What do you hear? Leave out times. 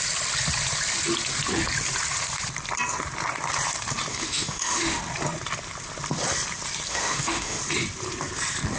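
Beaten eggs frying with chopped onions in a large metal wok, sizzling steadily.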